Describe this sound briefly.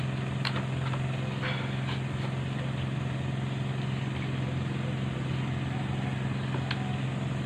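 Scattered clicks and taps of a cordless drill being handled while its bit is changed in the chuck.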